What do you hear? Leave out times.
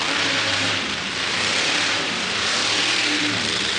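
Monster truck engine blipped in short bursts.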